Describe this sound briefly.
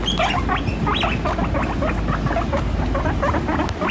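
Guinea pigs calling with a continuous run of short, rapid purring and rumbling sounds as they size each other up during bonding. In guinea pigs, such rumbling goes with dominance challenging.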